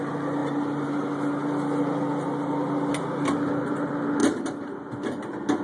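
Refrigerated soda vending machine's cooling unit running with a steady hum. Several clicks and knocks from the machine's door being handled come in the second half; the hum's tone drops out at the loudest knock, a little past halfway.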